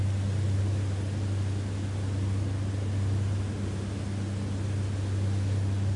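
A motorboat's MerCruiser engine running steadily under way, a low even hum over the rush of water from the wake.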